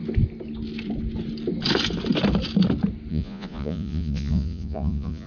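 Footsteps, knocks and bumps on a fibreglass boat deck as someone moves about the boat, with a louder stretch of scuffing and knocking about two seconds in.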